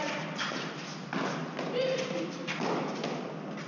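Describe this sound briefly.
Rally of Eton Fives.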